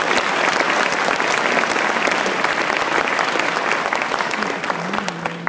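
Auditorium audience applauding, many hands clapping. The clapping thins out and dies away near the end.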